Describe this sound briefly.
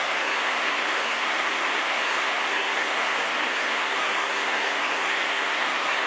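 Steady rushing of a waterfall.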